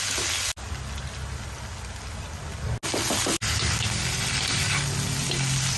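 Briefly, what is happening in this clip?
Pork pieces sizzling as they fry in a wok, with a spatula stirring and scraping against the pan. The sizzle cuts off and restarts abruptly many times, with scattered sharp clicks.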